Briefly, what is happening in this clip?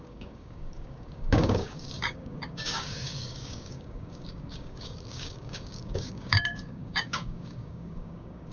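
Bowls, ladles and utensils clinking and knocking now and then as noodle soup is made and served. A low steady hum runs underneath.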